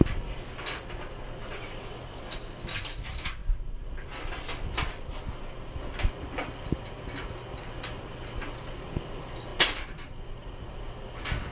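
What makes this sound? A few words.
cat toy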